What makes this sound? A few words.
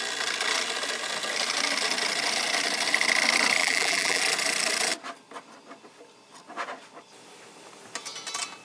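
machine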